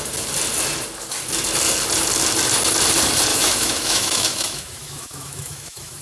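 Wheeled metal cart loaded with wooden boards rolling over a concrete floor, its load rattling, growing louder toward the middle and then dropping off about three quarters of the way through.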